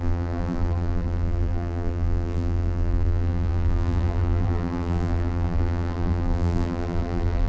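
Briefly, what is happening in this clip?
Street traffic.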